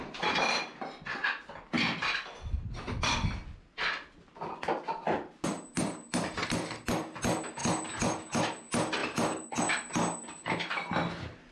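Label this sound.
hammer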